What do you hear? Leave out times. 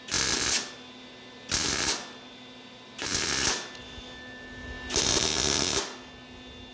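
MIG welder stitch-welding a steel tube one dot at a time.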